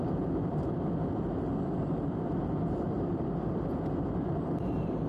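Steady roar of engine and airflow noise inside the cabin of an Airbus A320neo airliner.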